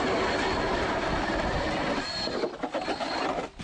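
StrikeMaster lithium-battery electric ice auger drilling through ice: a steady motor whine over the grinding of the bit cutting ice. The sound breaks up about two seconds in and stops shortly before the end as the drilling finishes.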